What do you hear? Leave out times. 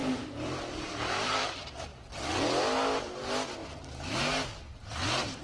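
Unlimited-class off-road race buggy's engine running steadily at low revs.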